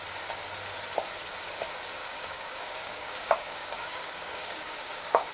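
Food sizzling steadily in a frying pan on the stove, with a few light knocks of a knife on a plastic cutting board as ham is cut, the loudest near the end.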